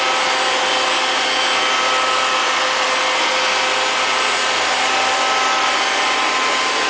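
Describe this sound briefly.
Liectroux LL-305 robot vacuum cleaner running as it moves across a tiled floor: a steady whirring hiss of its suction motor with several steady whining tones.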